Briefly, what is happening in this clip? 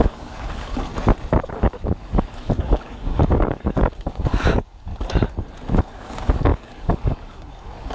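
2021 Polygon Siskiu T7 full-suspension 29er mountain bike descending a dirt trail at speed: wind rushing over the microphone and tyre noise on dirt, broken by frequent knocks and rattles as the bike hits bumps.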